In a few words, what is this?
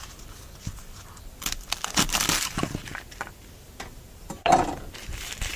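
knife chopping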